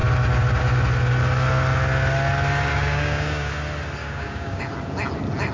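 Snowmobile engine running with a steady note, fading away over the first four seconds. From about five seconds in, a ptarmigan's short repeated calls fade in.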